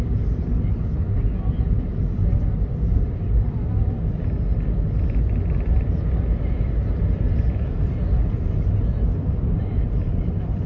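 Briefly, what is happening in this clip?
Steady low rumble of a car's engine and tyre noise, heard from inside the cabin while driving.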